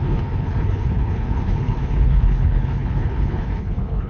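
Steady low road and tyre rumble inside the cabin of a Tesla Model 3/Y electric car driving at about 60 mph, with a faint click just before the end.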